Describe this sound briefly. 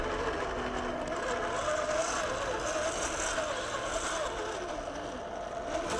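RC4WD Trail Finder 2 scale crawler's electric motor and geartrain whining, the pitch rising and falling with the throttle as it crawls over rock, with a few low thumps.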